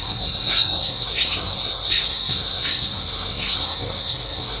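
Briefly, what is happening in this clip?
A faint, steady high-pitched trill like insects.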